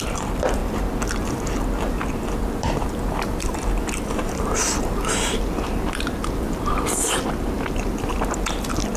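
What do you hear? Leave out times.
Close-up chewing and biting of food, with many sharp, crisp crunches scattered throughout.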